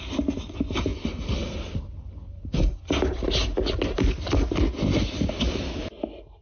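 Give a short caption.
Cat scratching and scraping at the cut edge of a hole in a cardboard box.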